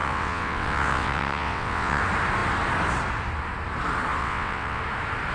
Weetfeld, Hamm, Germany - Zur Gruenen Aue 3
walking to the middle of the motorway bridge and back; Sunday evening…
gehe bis zur Mitte der Autobahnbrücke und zurück; Sonntagabend…
Before due to meet some representatives of an environmental activist organization in Weetfeld, I’m out exploring the terrain, listening, taking some pictures…
Ein paar Tage vor einem Treffen mit Vertretern der “Bürgergemeinschaft gegen die Zerstörung der Weetfelder Landschaft”, fahre ich raus, erkunde etwas das Terrain, höre zu, mache ein paar Fotos…
“Citisen Association Against the Destruction of the Environment”
(Bürgergemeinschaft gegen die Zerstörung der Weetfelder Landschaft)